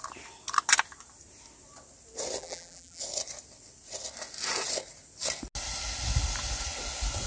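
Crinkling and tearing handling sounds with scattered sharp clicks, then a sudden cut to a steady hiss with low rumbles near the end.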